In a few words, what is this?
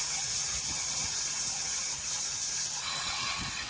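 belt grinder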